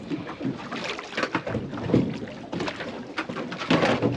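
A dhufish splashing and thrashing at the surface beside a boat's hull as it is drawn up on the leader, with water slapping in irregular bursts.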